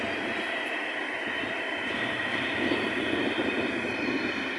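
A freight train's empty container flat wagons rolling past: steady wheel-on-rail noise that eases off slightly near the end.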